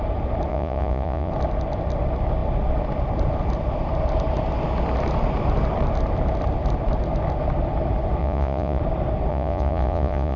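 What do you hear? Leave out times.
Motorcycle riding along a road: its engine running steadily under heavy wind rush on the microphone.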